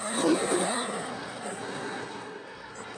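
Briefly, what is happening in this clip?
Onboard sound of an FPV model aircraft in flight: a steady rush of wind and electric motor and propeller noise on the camera's microphone, with a thin high whine. Several brief, louder surges of wind buffeting break through.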